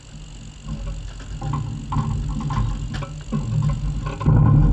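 Lambs moving through a sheep auto drafter's race and crate: irregular knocks and clatter of hooves and gates, over a low rumble that grows louder and jumps up near the end.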